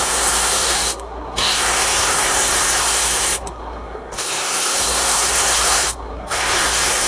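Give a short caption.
Gravity-feed airbrush spraying a thinned antique-white base coat onto a wooden lure.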